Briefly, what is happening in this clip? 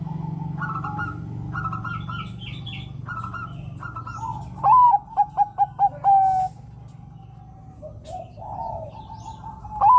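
Zebra dove (perkutut) cooing.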